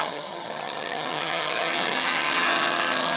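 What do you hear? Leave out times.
Race car engine working through a cone slalom.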